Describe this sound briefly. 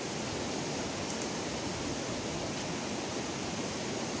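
Steady rush of a rocky river running over stones.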